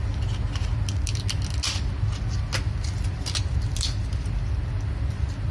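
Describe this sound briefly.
Crisp fried sago papad breaking apart between fingers: small crackles and snaps.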